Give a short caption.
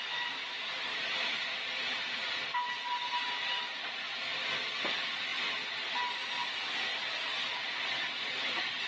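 Sawmill saw cutting sengon wood into beams: a loud, steady noise without a break, with a faint thin tone that comes and goes.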